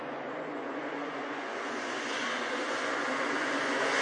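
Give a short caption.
Rally car engines at full throttle coming up a stage, growing louder as they approach, the revs climbing and falling back with each gear change.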